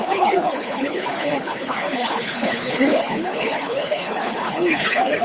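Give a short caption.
Crowd chatter: many people talking at once, a steady hubbub with no single voice standing out.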